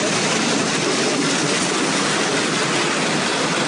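American Flyer S gauge model freight cars rolling past on the layout track: a steady rushing rumble of many wheels on the rails.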